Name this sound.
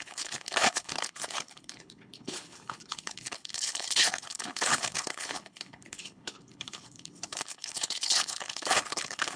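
card pack wrapper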